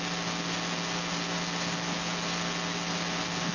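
Steady, faint electrical mains hum with a light hiss from the sound system or recording chain, holding level throughout.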